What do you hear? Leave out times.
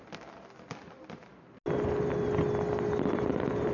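Fireworks going off.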